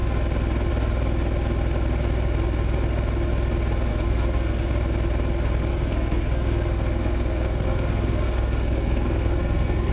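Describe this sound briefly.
Suzuki SV650's V-twin engine running at a steady, unchanging note as the motorcycle coasts downhill in sixth gear, the engine barely loaded so as to give little engine braking.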